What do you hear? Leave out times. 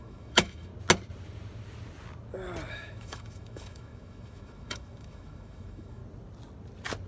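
Breaker bar and socket on the seized brake caliper bracket bolts of a car's front brake.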